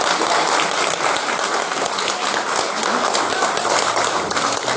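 Audience applauding: many separate hand claps in quick, irregular succession.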